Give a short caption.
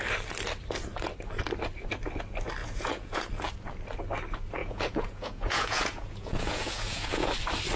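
Close-miked biting and chewing of a crisp lettuce leaf wrapped around braised pork, full of crunches and wet mouth sounds.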